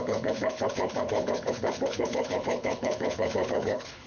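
Seasoning shaken from a container over a bowl of raw chicken: a fast, even rattling rhythm of short shakes.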